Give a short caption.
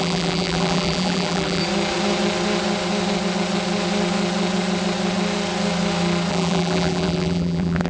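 DJI Phantom quadcopter's electric motors and propellers humming steadily, picked up by the onboard camera.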